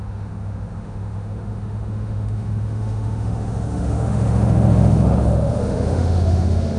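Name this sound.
vehicle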